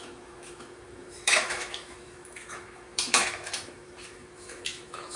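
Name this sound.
cutlery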